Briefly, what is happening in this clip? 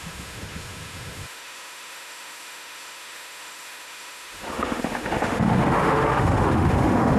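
Steady rain with thunder.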